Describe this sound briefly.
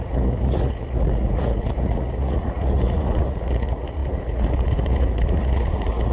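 Wind noise on a cycling headcam's microphone while riding, over the hiss of cars' tyres on a wet road as they pass.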